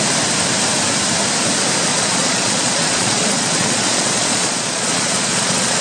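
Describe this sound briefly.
Small mountain waterfalls cascading over rock: a loud, steady rush of falling water. The level dips or shifts slightly a few times.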